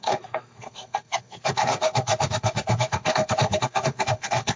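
Hand scraping of excess J-B Weld epoxy off the repaired edge of a Bakelite radio cabinet. It starts as a few scattered strokes, then from under two seconds in becomes a steady run of quick back-and-forth strokes, about eight a second.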